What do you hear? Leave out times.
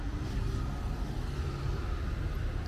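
Road traffic: cars driving past on a busy multi-lane city road, a steady low rumble of engines and tyres.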